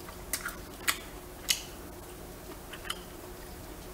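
About half a dozen faint, scattered clicks and taps as a cooked king crab leg's shell is handled with gloved hands and the meat is pulled out of it.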